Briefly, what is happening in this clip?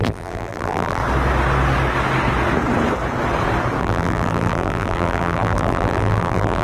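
An engine running at a fairly steady pitch over a constant rush of water spray, with wind noise on the microphone.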